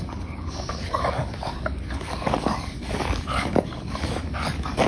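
Two pocket bully dogs playing tug-of-war over a garden hose, making short, repeated play noises as they pull. There is a sharp knock near the end.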